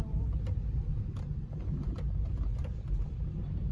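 Steady low road and engine noise of a moving car, heard from inside the cabin, with a few faint clicks.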